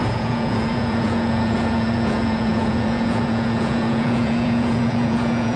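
Tank on parade running, a steady rumble with a constant low hum.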